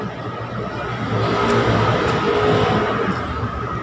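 A passing road vehicle: a rushing noise that swells about a second in and fades again near the end.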